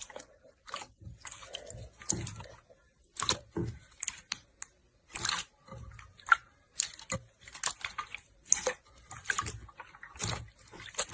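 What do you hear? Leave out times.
Hands squishing, pressing and folding a bowl of clear slime, giving irregular bursts of sticky crackles and squelches with short gaps between them.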